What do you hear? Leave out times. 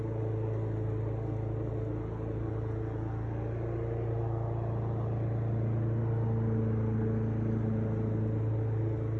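Lawn mower engine running steadily while mowing: a constant engine drone, its higher tones shifting slightly in pitch now and then.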